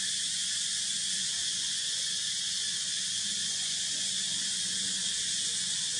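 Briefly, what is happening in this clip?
Steady, dense chorus of insects: a continuous high hiss that holds level without a break.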